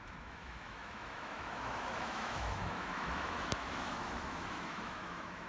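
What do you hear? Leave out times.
Road traffic on a city street: several cars pass one after another, each a swell of tyre and engine noise that rises and fades.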